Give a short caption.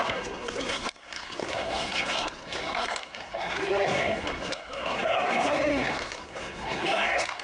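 Street hockey play: players calling out and shouting over the sharp clacks of sticks striking the ball and the pavement.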